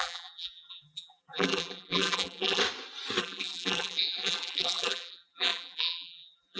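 Crisp vanilla sandwich cookie with matcha filling (Trader Joe's matcha Jojo's) bitten off at the start, then chewed with a run of irregular crunches for a few seconds.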